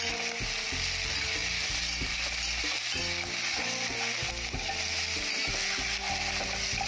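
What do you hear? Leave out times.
Pork trotter pieces sizzling steadily in an aluminium pot while being stirred with a metal spoon.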